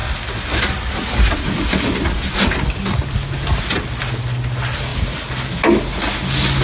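Horse walking on soft arena dirt: faint, muffled hoof falls and scattered small clicks, with one sharp louder click about six seconds in.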